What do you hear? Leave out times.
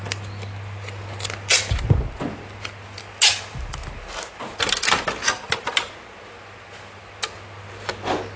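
A thin clear plastic RC car body shell being handled, flexed and set down on a cutting mat while adhesive patches are stuck onto it: irregular sharp clicks, taps and crinkles of the plastic. A steady low hum runs underneath.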